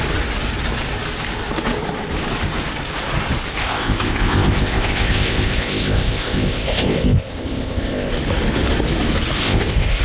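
Wind rushing over the camera microphone with rumble from an electric mountain bike riding a trail, dipping briefly about two-thirds of the way through.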